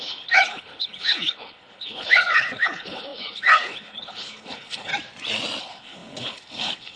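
Several dogs scuffling, with a string of short high yelps and rough snarling bursts.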